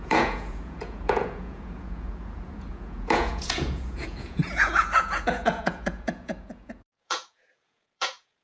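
Wooden whack-a-mole cat toy knocking and clattering as its pegs are pushed, with a quick run of clicks toward the middle. About six and a half seconds in it gives way to a pyramid-shaped mechanical metronome ticking, a little under one tick a second.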